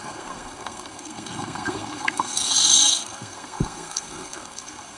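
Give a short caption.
Scuba regulator exhaust bubbles heard underwater.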